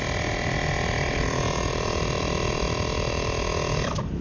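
Portable electric tyre inflator, a mini air compressor, running steadily as it pumps up a bicycle tyre, then switched off abruptly with a click near the end.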